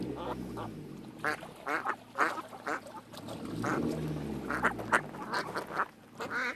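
Ducks quacking in several quick runs of short calls. A low hum swells and fades underneath.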